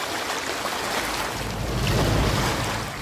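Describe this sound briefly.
Ocean surf.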